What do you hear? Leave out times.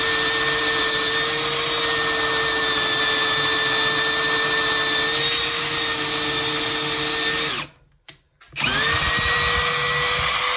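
Parkside Performance PABSP 20-Li C2 20 V brushless cordless drill in first gear, boring a 12 mm hole into wood.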